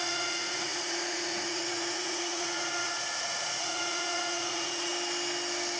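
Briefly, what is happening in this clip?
CNC router's HSD spindle running at speed, its bit carving a relief pattern into a solid-wood door panel: a steady whine over a hiss of cutting.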